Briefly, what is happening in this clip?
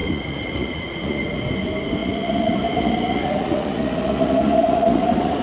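Keikyu 1000-series electric train pulling away from the platform. Its traction motors give a whine that rises steadily in pitch as it accelerates, over the rumble of the wheels on the rails.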